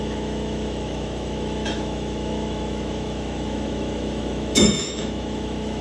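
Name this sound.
chop saw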